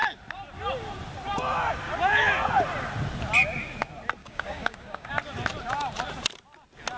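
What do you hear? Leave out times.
Several people talking and calling out at once, overlapping and indistinct.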